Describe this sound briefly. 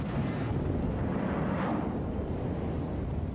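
Loud, continuous rumbling roar of a train crash.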